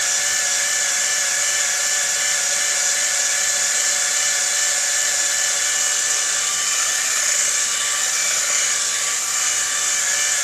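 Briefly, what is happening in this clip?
Cordless drill spinning a brush against soapy car exhaust tips, running with a steady whine.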